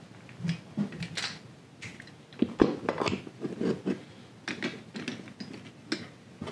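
Irregular knocks and clatter of hard plastic and metal gaming-chair parts being handled as the five-star base with casters is fitted onto the gas-lift cylinder. The loudest knocks come about two and a half seconds in and again near the end.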